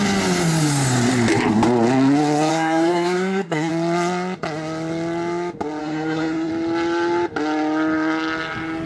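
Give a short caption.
Peugeot 208 R5 rally car's turbocharged 1.6-litre four-cylinder engine at full effort.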